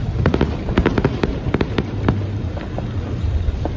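Fireworks display: aerial shells bursting with sharp cracks and bangs, a rapid string of them between about half a second and two seconds in, then scattered bangs, over a low steady rumble.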